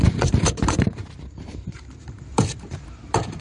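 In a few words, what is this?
inertia switch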